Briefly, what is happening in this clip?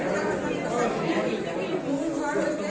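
Speech only: a woman talking into a microphone over a PA, with the chatter of many voices around her.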